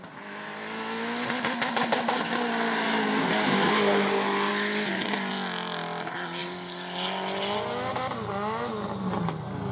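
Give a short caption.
Fiat Coupe Turbo's engine revving hard through a slalom, its pitch climbing and falling again and again as the car accelerates, lifts off and changes gear.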